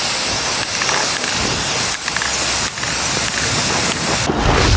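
Aerosol spray can of primer hissing steadily as paint is sprayed in sweeping passes, dipping briefly about three seconds in. A loud low rumble near the end.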